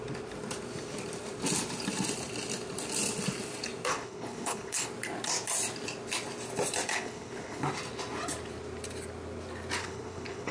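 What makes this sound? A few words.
paper plate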